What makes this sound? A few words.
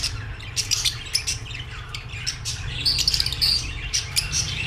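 parrot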